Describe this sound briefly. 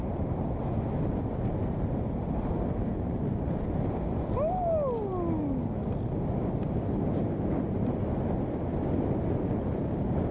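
Airflow from a paraglider in flight buffeting the camera's microphone: a loud, steady wind rush.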